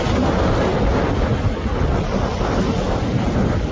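Wind buffeting the microphone over rushing water from a passing cabin cruiser's wake. It swells about half a second in, and no distinct engine note stands out.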